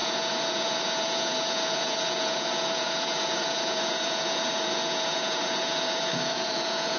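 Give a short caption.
Lincoln Electric Aspect 230 TIG welder humming steadily with its cooling fan running.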